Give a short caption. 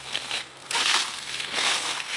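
Footsteps crunching through deep, dry fallen leaves and twigs, with brush scraping past.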